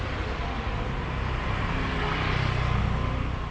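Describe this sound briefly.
A motor vehicle passing close by on a city street.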